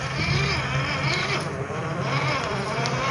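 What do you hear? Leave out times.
Axial SCX10 II Deadbolt RC crawler's electric motor and geared drivetrain whining as it crawls over rocks, the pitch rising and falling with the throttle.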